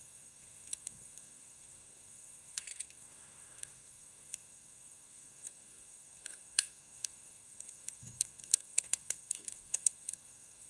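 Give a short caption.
Small metallic clicks and taps from pins, springs and a tool being handled while a brass Mul-T-Lock cylinder is taken apart.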